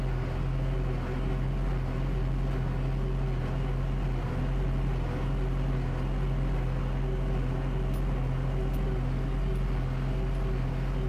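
A tractor running steadily while towing and driving a Claas Markant 40 small square baler that is picking up straw. The engine and the baler's machinery make one steady low drone.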